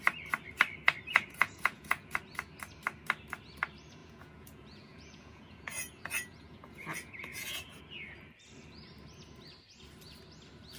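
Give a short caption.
Cleaver chopping carrot slices into thin strips on a wooden cutting board.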